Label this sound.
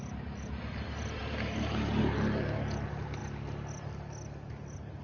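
cricket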